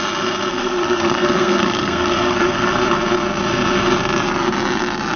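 Electric arc welder welding, a steady loud crackling hiss of the arc.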